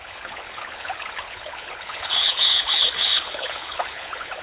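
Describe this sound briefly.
Nature ambience fading in: a stream trickling steadily, with scattered faint bird chirps.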